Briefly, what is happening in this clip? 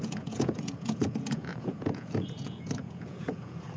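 Handling sounds at a car: a run of irregular clicks, knocks and rustles from the open car door, the roof straps and gear being moved about, with no engine running.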